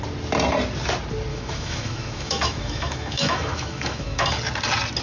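A plastic spatula stirring and tossing shredded vegetables in a non-stick wok, with several scrapes and knocks against the pan over a faint sizzle of frying.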